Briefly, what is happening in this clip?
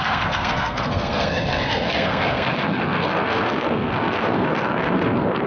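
Boeing F-15QA's twin General Electric F110 turbofan engines at high power during a hard manoeuvre.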